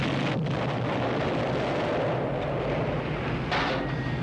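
A car exploding and burning: a heavy blast rumbling on into the steady rush of the fire, with a second sharp burst nearly four seconds in.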